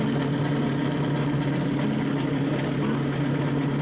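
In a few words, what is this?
race car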